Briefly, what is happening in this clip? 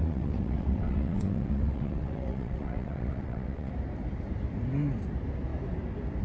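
A coin scraping the scratch-off coating of a paper lottery ticket, over steady city street and traffic noise.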